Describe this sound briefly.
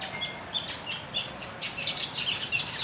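A flock of village weavers chattering and chirping nonstop, a dense mix of quick notes and rising sweeps, with domestic hens clucking lower down now and then.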